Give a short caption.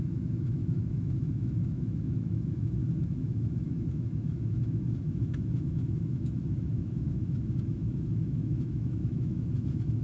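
Steady low cabin rumble of a Boeing 777-300ER climbing after takeoff: its GE90-115B jet engines at climb power and the rush of air past the fuselage, heard from a passenger seat.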